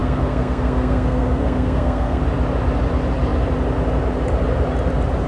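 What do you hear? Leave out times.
Union Pacific diesel locomotives running steadily, a constant low engine drone with a steady hum and no change in pitch.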